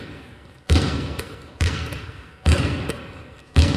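A basketball bounced slowly on a hard floor, about one bounce a second, four bounces, each ringing out in a long echo as in a gym.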